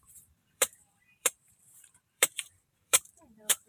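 Machete chopping into a coconut's husk: five sharp strikes, irregularly spaced about half a second to a second apart.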